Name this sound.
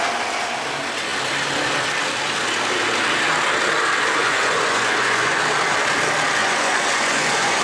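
model train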